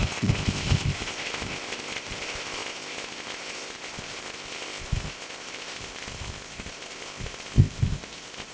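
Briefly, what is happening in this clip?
Steady rain hiss.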